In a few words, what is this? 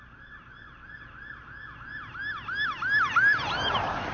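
siren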